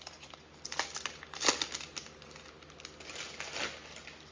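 Foil wrapper of a trading-card pack being torn open and crinkled by hand, in a few short crackling bursts, the loudest about one and a half seconds in.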